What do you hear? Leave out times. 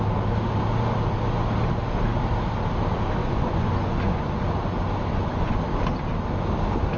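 Jeep driving up a mountain road, heard from its hood: engine hum and tyre and road noise.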